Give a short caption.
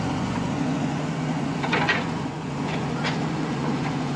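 JCB backhoe loader's diesel engine running steadily at a constant pitch while the backhoe digs, with a few short knocks from the bucket working the soil.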